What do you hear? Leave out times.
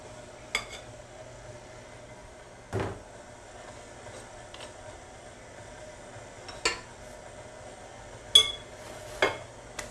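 KitchenAid Artisan stand mixer running steadily with its dough hook kneading bread dough, with a few sharp knocks and clinks against the stainless steel bowl.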